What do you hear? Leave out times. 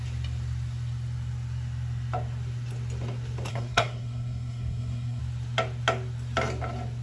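Metal tongs clicking and tapping against a frying pan and a ceramic plate as fried rolls are lifted out of the oil onto paper towels. There are about eight sharp, irregular taps over a steady low hum.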